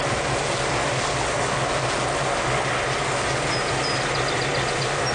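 Diesel locomotive idling while the train stands stopped: a steady low engine hum with some wind noise on the microphone. A short run of faint high chirps comes about three and a half seconds in.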